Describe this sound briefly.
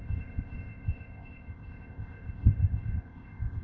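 Horn of an approaching CN freight locomotive sounding a steady chord of several held tones, over a low rumble.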